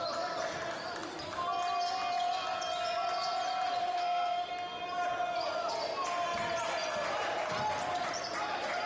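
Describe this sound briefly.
Basketball being dribbled and bounced on a hardwood court during live play, echoing in a large sports hall, with voices calling and shouting over it.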